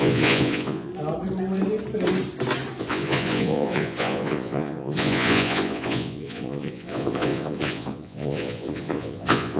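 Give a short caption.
Mahjong tiles clacking against one another as players shuffle them by hand across a table mat: a dense, irregular run of small clicks and knocks, with people talking over it.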